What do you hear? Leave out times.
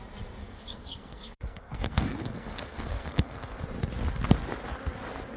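A swarm of honey bees buzzing as they fly around a hedge, a faint hum that slowly grows louder.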